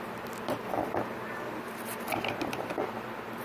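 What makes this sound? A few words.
toy handling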